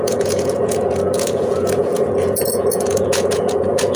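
Scattered light clicks and small metallic clinks over a steady low hum.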